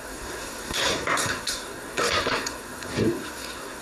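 Metal spoons and a knife clinking as they are moved and set down on a wooden board, with light knocks of kitchen things put down on a wooden table. The clatters come in short groups: about a second in, a cluster a little after two seconds, and one more past three seconds.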